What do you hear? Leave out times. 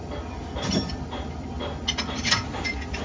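Lathe work on a steel shaft: a steady low machine hum with irregular metallic clicks, clinks and knocks scattered through it.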